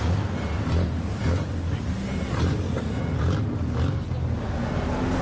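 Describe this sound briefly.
Deep, uneven low exhaust rumble of a straight-piped kaido-racer car running at low speed, mixed with other cars driving past close by.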